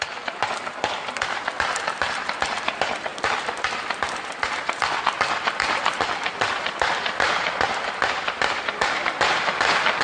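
Fireworks going off in a fast, even volley, about two and a half sharp reports a second, with fans of comets fired from the ground. A crackling hiss runs underneath and grows louder toward the end.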